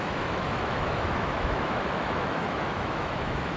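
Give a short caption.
Ocean surf breaking against rocks below a sea cliff, a steady wash of noise that swells and eases with each set of waves. Wind gusts across the microphone.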